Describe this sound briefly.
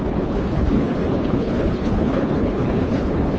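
Kern River rushing over and around boulders: a steady, even wash of fast water, with low wind rumble on the microphone.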